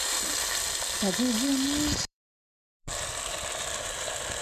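Onions, green capsicum, ginger and garlic sizzling in hot cooking oil in an aluminium pot, a steady frying hiss. The sound cuts out completely for under a second in the middle, then the sizzling resumes.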